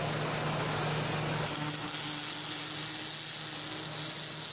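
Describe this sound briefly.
Robotic arc welder welding steel: a steady hissing arc over a low electrical hum.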